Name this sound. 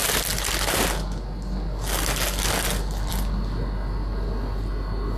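fabric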